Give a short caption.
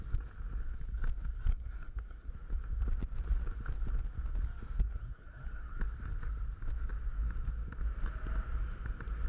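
Wind buffeting a helmet-mounted action camera's microphone while skiing downhill, with the skis hissing and scraping over packed snow.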